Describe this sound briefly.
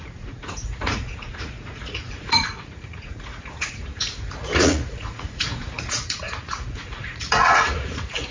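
Eating sounds of two people sharing chicken fried rice: metal spoons clinking now and then against bowls and a steel tray, with chewing and mouth noises in between.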